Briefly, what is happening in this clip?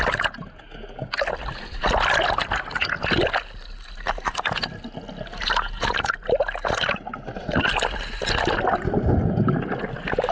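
Water splashing and sloshing, with irregular sharp knocks and clatters throughout.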